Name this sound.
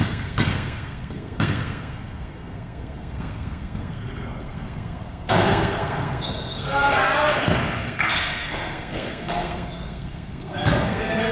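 basketball game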